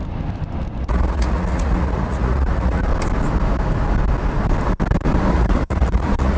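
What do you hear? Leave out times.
Cabin road noise at highway speed: a steady low rumble inside a BMW X5.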